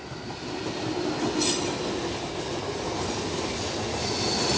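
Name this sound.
freight train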